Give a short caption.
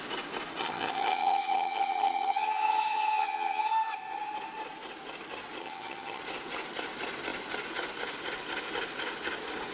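Steam locomotive running with a rhythmic exhaust chuff.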